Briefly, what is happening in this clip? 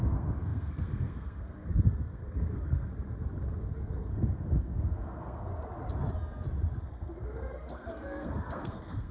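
Haulotte Star 6P battery-electric mast lift driving slowly across asphalt, its small wheels rolling.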